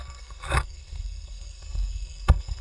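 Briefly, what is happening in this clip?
Rattlesnake rattling: a steady, high buzz throughout, under low rumble of wind on the microphone, with a few sharp clicks and scrapes.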